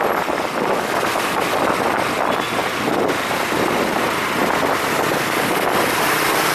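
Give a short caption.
Wind buffeting the microphone of a moving motorbike, over engine and road noise.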